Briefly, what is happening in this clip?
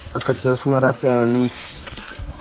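A man talking in short phrases, with soft water sounds around a paddled coracle in the quieter gaps.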